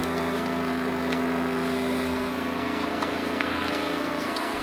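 A steady mechanical hum holding several fixed pitches, with one short thump near the end.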